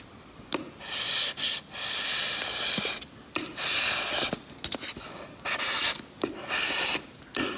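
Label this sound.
squeegee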